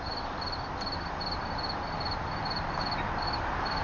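An insect chirping steadily, about two to three short high chirps a second, over a continuous outdoor hiss. There is a faint click about three seconds in.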